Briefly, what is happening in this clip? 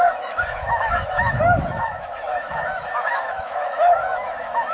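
A huge flock of snow geese calling overhead: many short, high, yelping honks overlapping into a continuous din.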